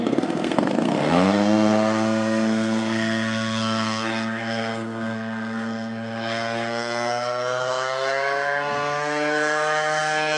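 Extreme Flight Extra NG 91" RC plane's GP 76 engine running at low throttle, then opened up sharply about one and a half seconds in for takeoff. It holds a steady high-revving drone as the plane climbs away, its pitch dipping slightly and rising again.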